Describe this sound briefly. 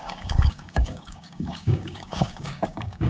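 Miniature pinscher eating hungrily from a bowl: irregular wet chewing, smacking and licking, with the tongue and snout clicking against the bowl as it cleans up the last of the food.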